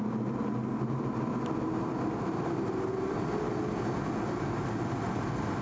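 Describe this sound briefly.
Airliner cabin noise during the climb after take-off: the steady rush of jet engines and airflow.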